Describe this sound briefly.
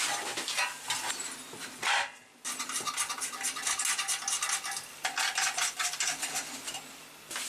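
Hand-tool assembly noise: irregular clicks, clinks and scraping of tools and screws against the plastic recoil starter and blower housing of a Briggs & Stratton Quantum engine, with a few brief pauses.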